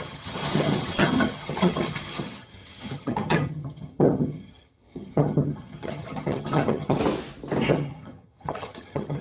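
Cardboard boiler packaging being pulled off and handled: irregular knocks, scrapes and rustles of cardboard, with a sharp knock about four seconds in.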